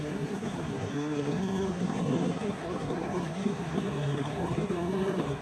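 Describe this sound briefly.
Reciprocating saw cutting across a wooden soffit. A brief burst.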